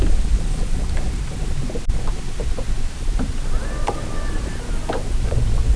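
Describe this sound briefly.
Uneven low rumble of wind and water around an open bass boat, with scattered light clicks, while the angler works a lure from the front deck.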